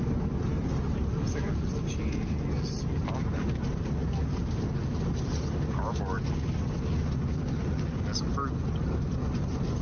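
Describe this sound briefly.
Steady low rumble of an Airbus A330neo's cabin in flight, engine and airflow noise, with faint voices now and then.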